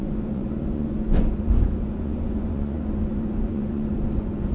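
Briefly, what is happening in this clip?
Car engine and road rumble heard from inside the cabin while driving.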